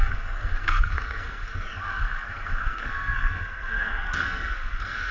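Hockey rink play heard through a moving camera's microphone: a steady low rumble and hiss of motion and wind on the microphone, broken by two sharp knocks, about a second in and again after about four seconds.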